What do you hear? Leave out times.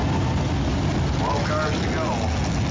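A field of street stock race cars running together at low speed in formation, a steady, loud engine noise from many cars at once.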